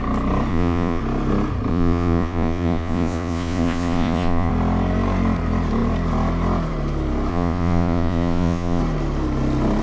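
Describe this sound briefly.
CFMoto 520L ATV's single-cylinder engine running under load off-road, the revs rising and falling continuously.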